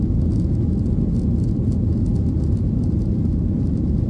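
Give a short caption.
Cabin noise of a Boeing 737-800 climbing out after takeoff, heard from a window seat over the wing: its CFM56-7B turbofans and the rushing airflow make a steady low rumble that does not change.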